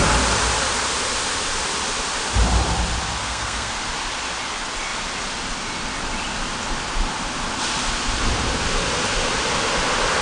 Kiefholzbrücke, Berlin - traffic under bridge, rain
traffic heard under bridge (Kiefholzbrücke)
(Sony PCM D50 internal mics 120°)